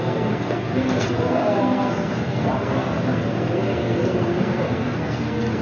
Delancey St, New York, NY, USA - Waiting for the J train
Waiting for the J train at Delancey Street/Essex Street station.
United States